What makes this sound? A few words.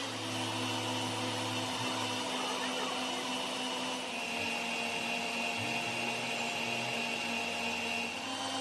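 machine tool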